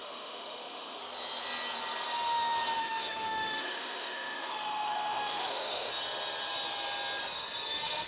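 Table saw running, its blade cutting through a board of Trex composite decking from about a second in. The cutting noise stops abruptly near the end.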